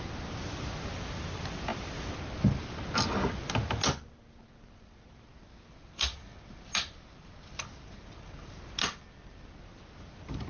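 Sharp metallic clicks and clacks from a Walther LGM-2 air rifle's lever and loading mechanism being worked by hand, about eight or nine separate clicks, the loudest about three and a half seconds in. The rifle is being cocked and loaded for a shot.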